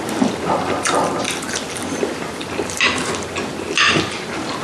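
Chewing, with a metal spoon clinking and scraping against a ceramic plate as rice is scooped up: a few sharp clinks, the loudest about four seconds in.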